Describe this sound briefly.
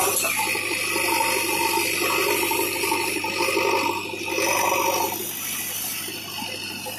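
JCB 3DX Xtra backhoe loader's diesel engine running under load as the backhoe arm digs, its sound swelling and easing as the arm works.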